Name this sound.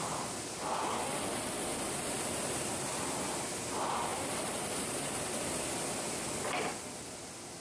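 rowing machine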